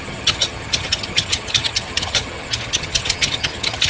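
Typing on a computer keyboard: a quick, irregular run of key clicks, several a second, starting about half a second in.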